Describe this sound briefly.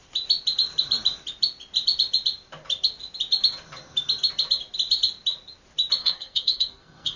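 Female goldfinch giving its repeated 'pat pat' call, used to stir a male to sing.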